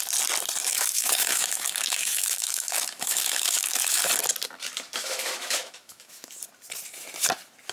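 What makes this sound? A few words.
foil wrapper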